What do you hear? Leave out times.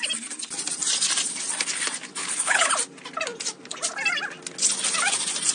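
Steel brick trowel scraping and tapping wet mortar against a metal mortar pan and bricks: a run of quick clicks and scrapes, with a few short squeaky scrapes that slide up and down in pitch.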